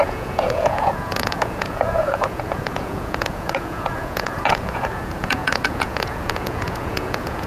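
Wood campfire crackling, with sharp irregular pops and snaps from the burning logs.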